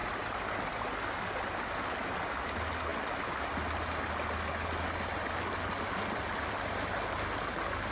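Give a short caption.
Shallow creek running over rocks: a steady rush and babble of flowing water.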